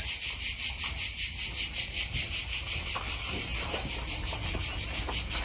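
Insects chirping in a steady, high-pitched pulsing chorus, faint.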